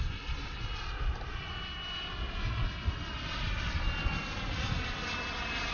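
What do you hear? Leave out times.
Xicoy X-45 model gas turbine in a 3D-printed RC jet flying past: a steady high whine over a jet roar, with a sweeping, phasing sound.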